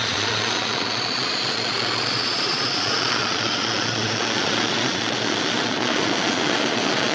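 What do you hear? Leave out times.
Two-seat MiG-21's jet engine running on the ground: a steady rushing noise with a high whine on top.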